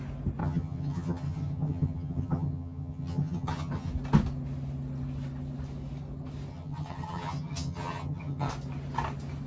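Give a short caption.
A large roll of heavy canvas being unrolled and handled.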